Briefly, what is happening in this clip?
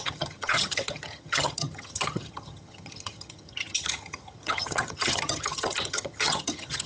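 Soft pudding slime being pressed and kneaded by hand, with a fast, uneven run of sharp pops and clicks as trapped air bursts.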